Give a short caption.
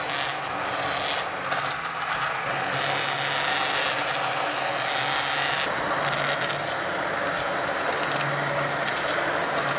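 Immersion (stick) blender running in a pot of cooked chickpeas, carrots and broth, puréeing the chunks into a smooth soup.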